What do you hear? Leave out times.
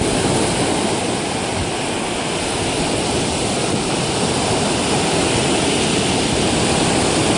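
Ocean surf breaking on a sandy beach: a steady wash of waves.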